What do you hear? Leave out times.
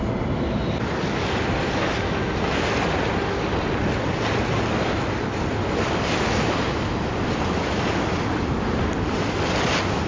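Wind buffeting the microphone over water rushing past a sailboat under way.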